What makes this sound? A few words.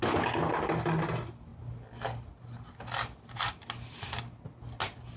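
soda bottle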